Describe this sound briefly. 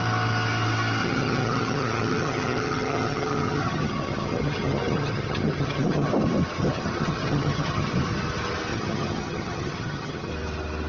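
Small outboard motor on a fishing boat running steadily under way.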